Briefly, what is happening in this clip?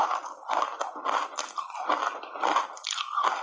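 Ice coated in matcha powder being bitten and chewed in big bites.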